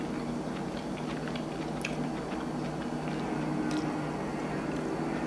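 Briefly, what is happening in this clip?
A man chewing a mouthful of steamed cauliflower: faint, scattered soft mouth clicks over a steady low hum.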